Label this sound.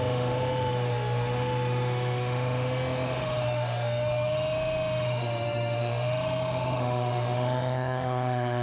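chainsaw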